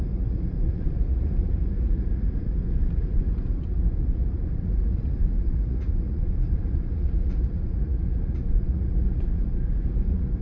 Ismaning, Germany - S Bahn
S Bahn, Line 8
6 May 2014